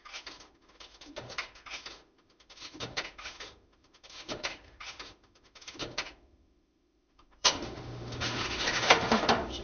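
Coins dropped into a 1960s Smokeshop electromechanical cigarette vending machine, each one clinking and rattling through the mechanical coin validator, about five in turn. Then comes a sharp click, and the vending motor runs with a hum, driving the vending drawer to push a pack out of the hopper.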